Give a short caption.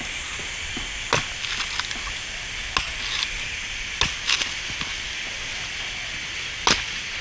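A large knife chopping into the fibrous husk of a mature coconut resting on a wooden stump.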